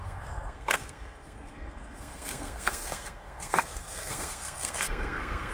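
Steady low rumble of distant motorway traffic, with a handful of short sharp clicks or taps at irregular intervals.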